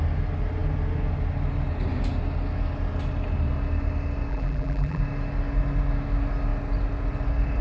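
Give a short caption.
Truck-mounted mobile crane's diesel engine running steadily under load as it holds a steel beam, with a few short metallic knocks.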